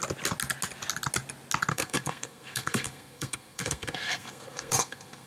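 Typing on a computer keyboard: a quick, irregular run of key clicks, ending with a louder keystroke about four and a half seconds in.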